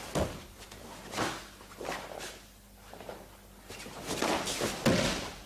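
A series of thuds and slaps from bare feet and bodies on a training mat during a karate pairs drill. The heaviest thud comes about five seconds in, as one partner is taken down onto the mat.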